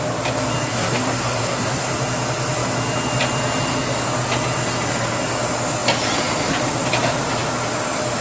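Steady drone and hiss of a pilot boat's engines heard inside the wheelhouse, with a low hum and a few short, sharp ticks scattered through it.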